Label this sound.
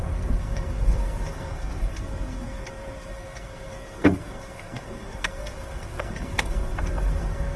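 turn signal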